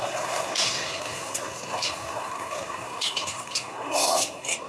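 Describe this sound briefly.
Workshop ambience: scattered metallic clicks and knocks from parts being handled, over a steady low hum.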